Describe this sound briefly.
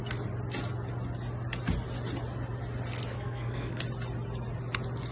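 A cat clambering on a carpeted, sisal-wrapped cat tree: soft scratching and rustling with scattered light clicks, over a steady low hum.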